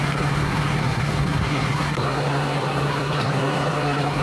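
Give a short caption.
Fire engines' diesel engines running steadily with a constant hum.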